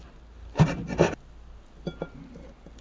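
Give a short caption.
Kitchen knife sawing through gimbap rolls on a wooden cutting board: several bouts of faint rasping scrapes as the blade works through the laver, with a few short knocks. The laver has gone soggy, so the rolls tear and don't slice cleanly.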